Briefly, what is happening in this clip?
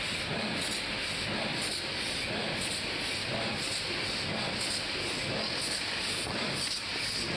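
Four-side-seal stand-up pouch bag making machine running at production speed.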